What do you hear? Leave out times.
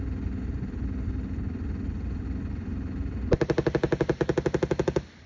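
A steady vehicle engine rumble.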